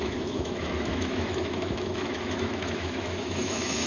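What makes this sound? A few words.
motor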